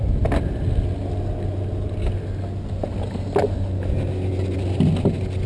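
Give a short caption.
Mountain bike and gear being handled after the ride stops on a dirt trail: a few scattered clicks and knocks.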